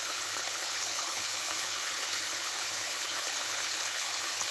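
Onion and grated carrot sizzling in oil and water in a frying pan: a steady crackling hiss, with a low steady hum underneath.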